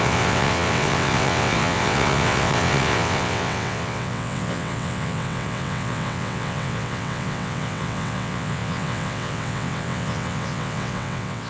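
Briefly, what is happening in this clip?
KiHa 38 diesel railcar's engine idling at a standstill, a steady low hum.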